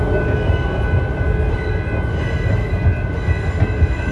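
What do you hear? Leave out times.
Train passing at close range.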